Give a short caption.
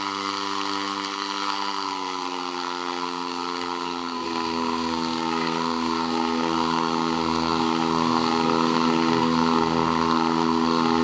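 Portable fire pump's engine running hard while it pumps water out through the attack hoses.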